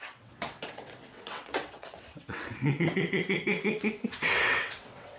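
A dog making a quick run of about a dozen short whines in just over a second, followed by a short breathy huff. A few light knocks of toys on the wooden floor come earlier.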